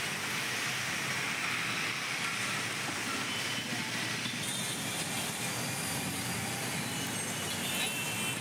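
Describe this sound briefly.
Heavy rain pouring steadily.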